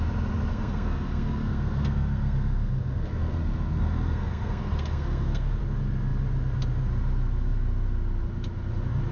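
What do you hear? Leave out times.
Mercedes-Benz Actros truck on the move, heard from inside the cab: a steady low diesel engine drone under road and tyre noise, its pitch shifting a few times. Occasional faint sharp ticks.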